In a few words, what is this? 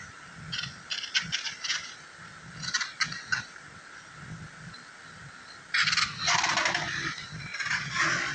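handling noise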